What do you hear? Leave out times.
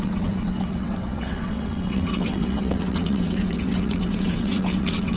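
Labrador puppy eating from a stainless steel bowl.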